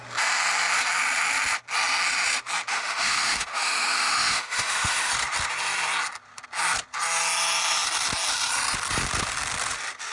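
Saw blade of a LEGO table saw driven by a half-horsepower motor, rubbing and grinding against a wooden craft stick in several long stretches with short breaks as the stick is pressed in and eased off. The blade is not getting through the wood.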